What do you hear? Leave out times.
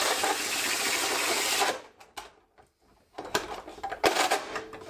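Power drill running a hole saw up through the car's sheet-metal floor pan.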